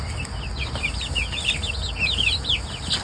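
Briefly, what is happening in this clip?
A small flock of young chickens peeping continuously: a dense run of short, high-pitched cheeps.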